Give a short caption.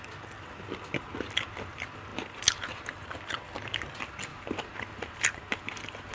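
A person biting and chewing breaded fried chicken wings, pulling meat off the bone, with many short, irregular clicks and smacks of mouth and teeth.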